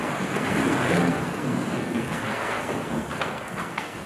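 A congregation getting to its feet in church: a steady wash of rustling, shuffling and movement noise, without speech.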